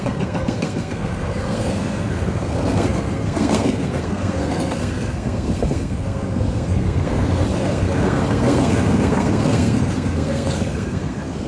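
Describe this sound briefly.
Freight train cars rolling past on the rails, steady wheel rumble with repeated clickety-clack of wheels over the rail joints.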